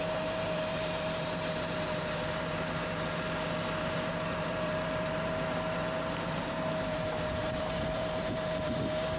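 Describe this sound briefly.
Timber lorry running with its hydraulic log-loader crane at work: a steady engine-and-pump drone with an even high whine over it. A few sharp knocks of logs being handled break through.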